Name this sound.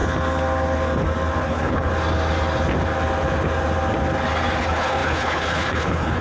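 truck engine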